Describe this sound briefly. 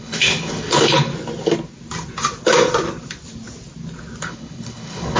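Several separate knocks and clicks of small objects, such as cosmetic containers from a makeup bag, being handled and set down.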